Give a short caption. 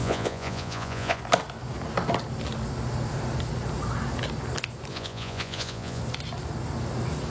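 Shower running as a steady hiss of water.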